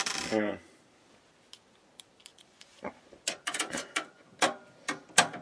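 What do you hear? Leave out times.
Small metallic clicks and clinks of screws and a screwdriver being handled against a desktop computer's steel case, coming in scattered clusters.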